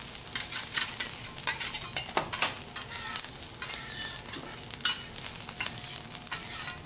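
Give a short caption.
Garlic fried rice sizzling on a steel teppanyaki griddle while two metal spatulas scrape and tap against the plate in quick, irregular clicks.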